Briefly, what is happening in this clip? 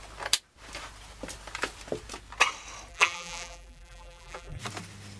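Scattered clinks and knocks of steel tooling and lathe fittings being handled while a wooden blank is set up on a metal lathe.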